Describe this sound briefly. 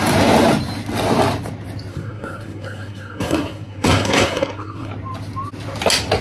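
Rustling and knocking of toys and fabric storage boxes being handled and put away. Faint short whistled notes come and go.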